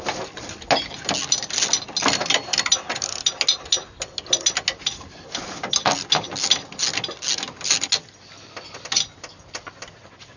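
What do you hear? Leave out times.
Irregular metallic clinks and rattles of a roller drive chain being worked around the sprocket of a combine's feeder house drum, with wrenches knocking against the chain and fittings.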